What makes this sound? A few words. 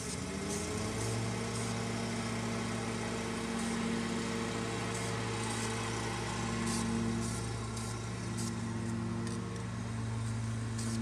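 motor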